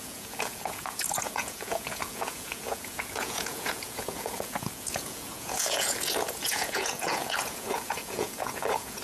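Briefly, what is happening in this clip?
Close-miked eating of fresh figs: chewing and biting with many small wet mouth clicks.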